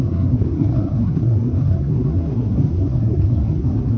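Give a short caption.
Steady low drone of a Boeing 767's jet engines and rushing air, heard inside the passenger cabin as the airliner climbs out after takeoff.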